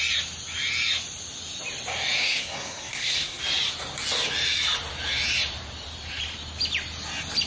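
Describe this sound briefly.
Assorted birds chirping and calling.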